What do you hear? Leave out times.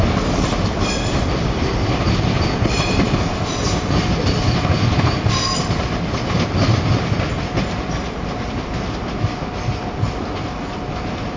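Electric multiple-unit passenger train running close past on the platform line and drawing away, with a steady loud rumble and wheels clattering over rail joints and pointwork.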